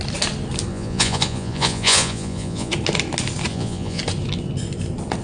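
A small perfume sample being picked out of its paper packet by hand: scattered crinkling, tearing and small clicks, the sharpest about two seconds in.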